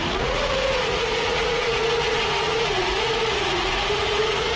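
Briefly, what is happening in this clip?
FPV freestyle quadcopter's motors and propellers whining in flight over a steady hiss.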